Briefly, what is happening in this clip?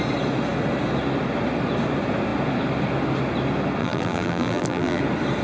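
Boeing 737-800's CFM56-7B jet engines at taxi idle, a steady, even rumble heard muffled through the terminal window glass.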